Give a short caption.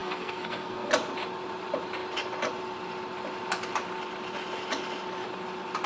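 Small parts being handled on a wooden workbench: scattered sharp clicks and taps, about eight, as screws are fitted and tightened in a small plastic gearbox and the gearbox is picked up and turned in the hand. A steady electrical hum runs underneath.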